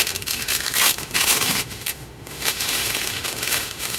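Plastic trading-card pack wrappers crinkling and rustling as they are handled. The sound comes in a few short bursts and then a longer stretch of crinkling near the end.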